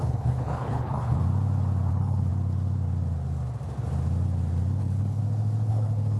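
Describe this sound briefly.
Pickup truck engines running loudly as the trucks pull away.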